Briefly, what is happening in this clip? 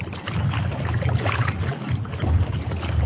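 Underwater stream ambience on a nature film's soundtrack: a continuous, irregular wash of water noise, heaviest in the low end.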